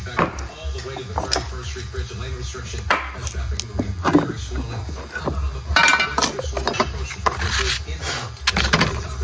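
A steady low rumble with sharp knocks and clicks scattered through it, roughly one a second.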